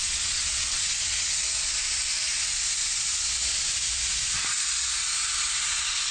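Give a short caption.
Norfolk & Western 611, a J-class 4-8-4 steam locomotive, hissing steam steadily, with a low rumble underneath.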